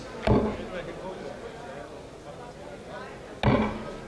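Two darts striking a Blade 4 bristle dartboard, each a single sharp thud, about three seconds apart; the second is the louder.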